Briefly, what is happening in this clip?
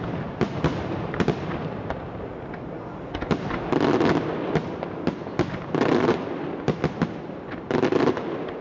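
Aerial firework shells from a Ricasa pyrotechnic display bursting in quick succession, sharp cracks and bangs over a continuous rumble.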